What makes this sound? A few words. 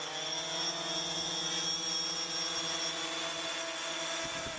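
drone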